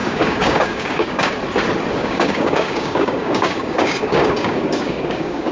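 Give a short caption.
Alco RS11 diesel locomotive's multi-note air horn sounding a short blast.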